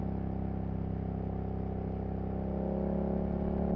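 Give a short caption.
2015 Yamaha MT-07's CP2 parallel-twin engine through a full race exhaust, riding through changing revs and gear changes.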